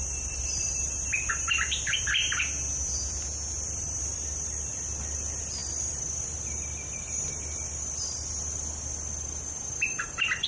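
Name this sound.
bulbul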